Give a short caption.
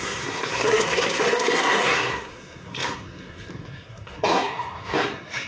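Washed kidney beans and their water poured into fried masala in a pressure cooker.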